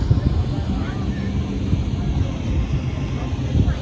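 Wind buffeting the phone's microphone as a steady, uneven low rumble, with faint voices of people nearby.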